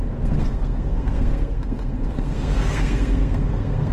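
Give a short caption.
Heavy motorhome on the move: its engine runs low and steady under a constant patter of small clicks and rattles.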